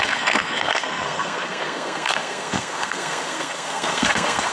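Boots scuffing and crunching through wet forest undergrowth, a quick cluster of sharp rustles in the first second and another about two seconds in, over a steady rush of running water from a bush stream.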